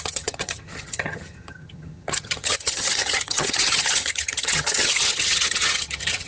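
Cardboard trading-card hanger box being opened, with scattered clicks and scrapes of the flap. From about two seconds in, a cellophane-wrapped stack of cards crinkles loudly as it is pulled out and handled, easing off near the end.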